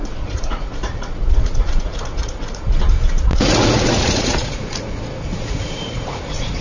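Usha sewing machine stitching a seam through cotton fabric, with a sharp click about three seconds in followed by a brief rustle.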